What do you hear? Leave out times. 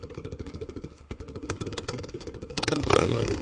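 Small dirt bike engine running steadily.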